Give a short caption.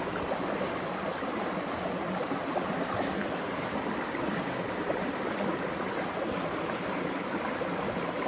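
Steady rushing of flowing stream water.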